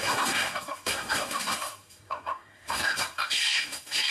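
A chicken squawking in distress and flapping as it is grabbed by hand, ending in one long, loud squawk near the end.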